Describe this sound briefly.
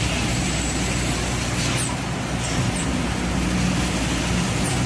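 A 12,000-bottle-per-hour water bottling line running: steady machine noise from the conveyors and their drive motors, with a low hum and a few light clicks.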